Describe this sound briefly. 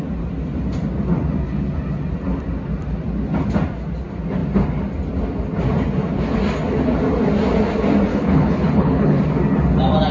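Keisei 3100-series electric train running, heard from the cab: a steady running rumble with scattered sharp clicks from the wheels over rail joints.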